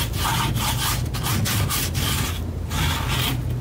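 Large watercolour wash brush, which the painter thinks is goat hair, swished back and forth across watercolour paper while laying in a blue wash. It makes a quiet series of brushing strokes, about two a second, with a short pause about two-thirds of the way through.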